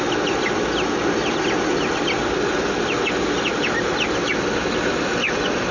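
Chickens making many short, high, falling chirps, scattered irregularly, over a steady low hum.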